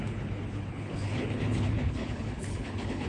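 Freight elevator car running: a steady low hum and rumble inside the stainless-steel car, swelling slightly midway.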